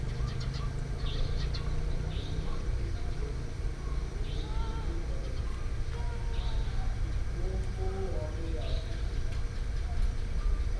站前路, Taimali Township - Square outside the station
Square outside the station, Station Message Broadcast, Traffic sound, gecko, Dog barking, People walking in the square, birds sound